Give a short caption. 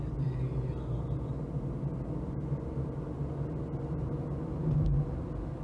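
A car driving slowly, heard from inside the cabin: a steady low rumble of engine and tyres.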